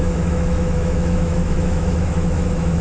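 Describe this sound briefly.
Steady engine and road noise heard from the driver's cabin of a non-AC sleeper bus running at speed on the expressway.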